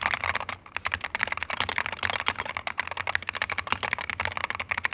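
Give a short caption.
Typing on a Wooting 60HE keyboard, with magnetic Hall-effect linear switches under PBT double-shot keycaps in a plastic case: fast runs of keystroke clacks broken by a few short pauses.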